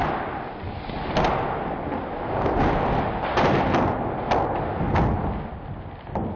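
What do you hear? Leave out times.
A shopping bag full of groceries handled and swung close to the microphone: loud, continuous rustling with a string of sharp thumps and knocks. The first is a sudden heavy hit.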